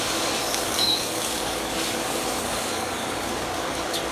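Wooden spatula stirring and scraping chopped milkfish sisig in a frying pan over a steady hiss of cooking, with a brief sharper scrape or knock about a second in.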